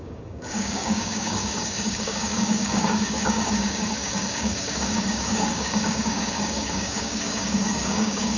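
Small electric motor turning the 3D-printed plastic carousel of a cat feeder: a steady high whir with a low hum under it, starting about half a second in and cutting off just before the end.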